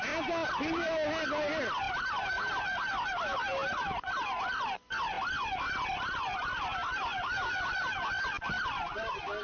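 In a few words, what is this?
siren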